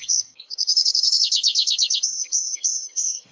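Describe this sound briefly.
Tree pipit singing: a series of phrases, each a quick run of repeated notes or a trill, some made of high notes that slide downward, with short pauses between phrases.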